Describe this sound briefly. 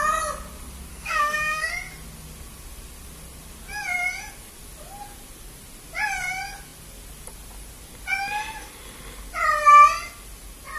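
A cat meowing repeatedly.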